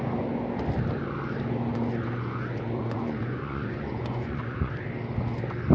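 A steady low engine drone with a hiss above it that wavers up and down in slow sweeps, and a brief thump near the end.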